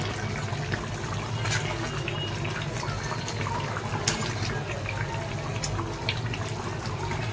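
Chicken curry bubbling in a small iron kadai on a gas burner, a steady wet simmer with a few sharp clicks and scrapes of a steel spatula stirring against the pan.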